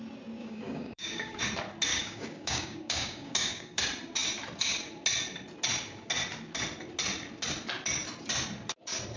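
Hammer and steel chisel chipping plaster and concrete off a masonry wall in steady, regular blows, about two to three a second, each strike with a bright metallic ring.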